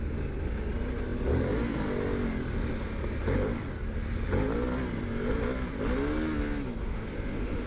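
Harley-Davidson Pan America's Revolution Max 1250 V-twin accelerating on a gravel road, its pitch rising and dropping back several times as it shifts up through the gears, over a steady rush of wind.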